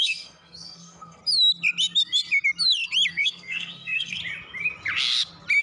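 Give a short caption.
Oriental magpie-robin singing a long, varied run of quick, high chirps and whistles, broken by a few short pauses.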